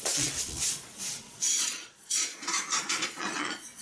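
Dishes and utensils clinking and clattering as they are handled, a string of short knocks and rattles.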